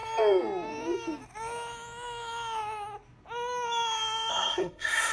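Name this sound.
baby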